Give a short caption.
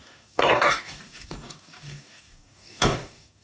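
Hammer blows on an RV waste tank valve clamped in a bench vise.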